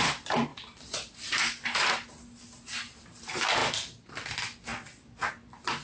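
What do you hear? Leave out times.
Pages of a paper Lego instruction booklet being flipped through by hand: a string of short, irregular swishes and rustles, a dozen or so.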